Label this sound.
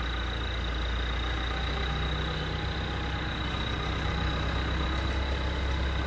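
tractor engine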